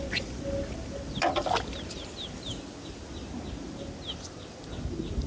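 Low rumble of distant thunder and wind, with a bird chirping in a quick run of short, high, falling notes in the middle and a couple of sharp clicks about a second in.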